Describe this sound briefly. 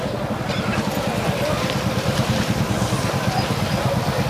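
Motorcycle engine running steadily at low speed close by, a fast, even putter.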